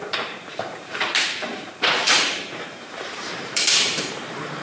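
Handling noises: scattered light clicks and knocks, with two louder scraping rustles about two seconds apart.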